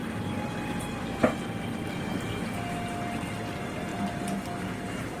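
Steady running water, like a hose or tap left on, with one sharp knock a little under one and a half seconds in.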